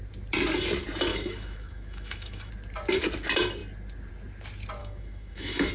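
Spatula scooping fries out of a Ninja Foodi air fryer basket onto a serving dish: a handful of short scrapes and light knocks against the basket and the dish, with quiet gaps between them.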